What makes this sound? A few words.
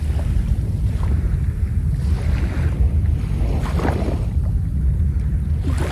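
ocean waves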